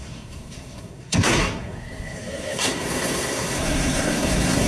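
Steel door of a Peterson parts-cleaning burn-off oven clanging shut about a second in, with a lighter clank a moment later. The oven then starts up and runs with a steady hum and hiss.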